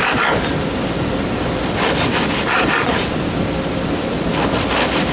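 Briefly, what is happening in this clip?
Chef's knife sawing through a crusty baguette on a plastic cutting board.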